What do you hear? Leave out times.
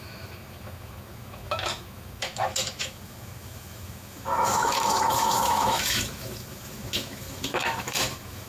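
Kitchen handling sounds.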